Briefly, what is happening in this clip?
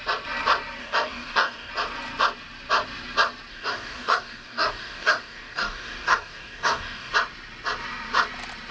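Sound-equipped model of Yosemite Valley Railway 1922 Baldwin 2-6-0 #29 chuffing.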